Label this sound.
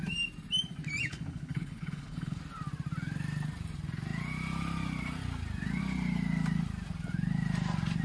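motorcycle engine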